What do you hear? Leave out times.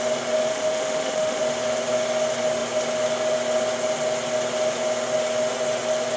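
Mini lathe running with a steady motor whine while the tool cuts a 1018 steel flywheel blank.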